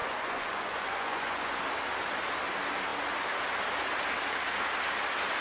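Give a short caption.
Wind rustling through tree leaves.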